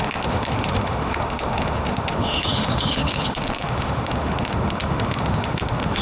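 Small campfire of well-seasoned firewood crackling, with irregular sharp pops and snaps over a faint hiss.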